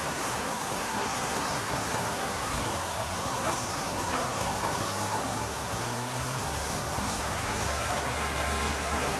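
Outdoor evening ambience: a steady wash of distant background noise with faint, high-pitched insect chirping here and there. A low hum comes in about halfway through and grows stronger near the end.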